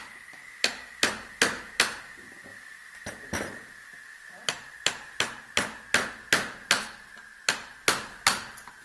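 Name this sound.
mallet and chisel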